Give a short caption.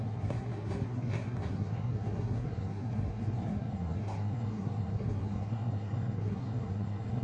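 Steady low machine rumble with a constant hum, unchanging throughout.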